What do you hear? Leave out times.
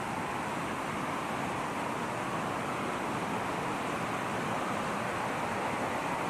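Steady rush of flowing water, even and unbroken.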